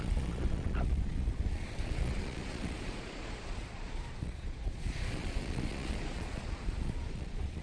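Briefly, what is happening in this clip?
Sea surf breaking onto a sandy beach.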